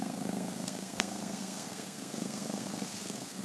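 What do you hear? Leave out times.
Tabby kitten purring faintly and steadily while being stroked.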